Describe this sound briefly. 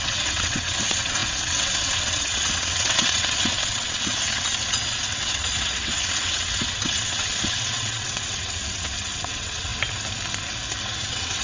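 Chopped meat sizzling in oil in a miniature iron wok over a small fire, steadily, with small clicks and scrapes from a little metal spoon stirring it against the pan.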